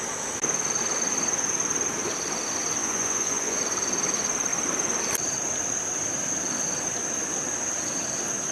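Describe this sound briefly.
Outdoor insect chorus.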